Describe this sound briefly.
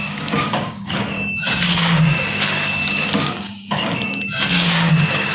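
Mini fully automatic packaging machine running through its sealing cycle.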